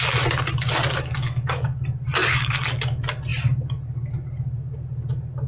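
A foil-wrapped trading card pack crinkling as it is torn open, in two noisy bursts, followed by light clicks and slides of the glossy cards being handled and sorted.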